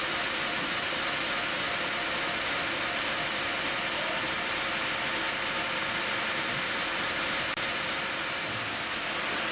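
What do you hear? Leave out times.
LBL Brenta CD horizontal bandsaw running steadily without cutting wood: a constant mechanical hum from the drive and turning band blade.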